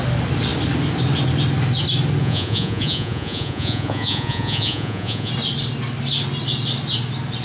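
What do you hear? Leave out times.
Small birds chirping in the background.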